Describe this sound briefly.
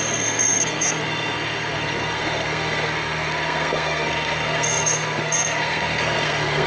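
Jeep Wrangler engine running at low revs as it crawls over rocks toward the listener, growing gradually louder.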